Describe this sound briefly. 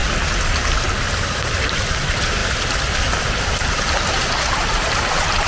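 Steady rain falling, an even hiss with a few single drops ticking close by.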